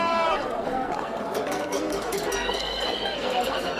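Busy crowd ambience of many overlapping voices, with a high drawn-out call at the start and livestock calling about three seconds in.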